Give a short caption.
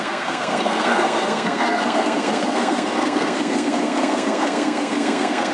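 JR 205 series electric commuter train passing close on a curve.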